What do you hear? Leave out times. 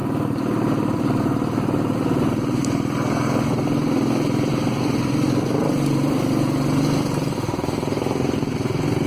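Royal Enfield single-cylinder motorcycle engine running under way, heard from the rider's seat, its note rising and falling a little with the throttle over rough unpaved road.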